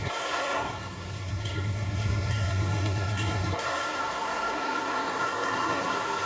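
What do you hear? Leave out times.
Lead locomotive of two GE B40-8W diesels sounding its multi-tone air horn in the grade-crossing pattern: long, long, short, long.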